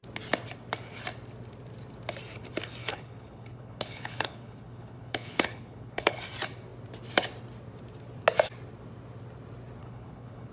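Kitchen handling sounds: about a dozen irregular clicks, knocks and short scrapes of utensils and containers over a steady low hum.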